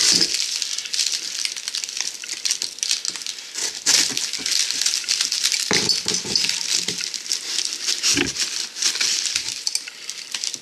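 Boxes of brake conversion parts being unpacked: paper and plastic packing crinkling and rustling, with a few knocks and clinks as parts are handled.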